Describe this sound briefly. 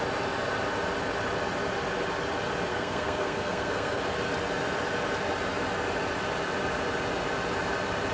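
Steady jet engine and airflow noise in the cockpit of a Boeing 737 Classic full flight simulator during the climb, a constant hum with several held tones.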